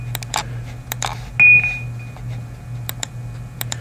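Computer mouse clicking a few times in quick succession. About one and a half seconds in comes a single bright ping that rings briefly, over a steady low hum.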